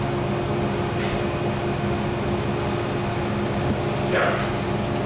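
Steady low machine hum of radiology-room equipment, made of several steady tones. A short sound sliding down in pitch comes about four seconds in.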